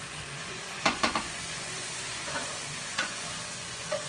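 Steak bites and mushrooms sizzling in a frying pan, with a few sharp clinks of a utensil against the pan: two close together about a second in, then two more later on.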